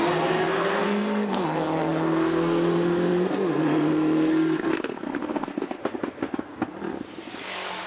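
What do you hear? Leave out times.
Lancia Delta HF Integrale rally car's turbocharged four-cylinder engine revving hard through a cone slalom.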